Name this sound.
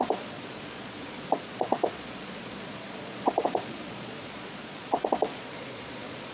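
computer mouse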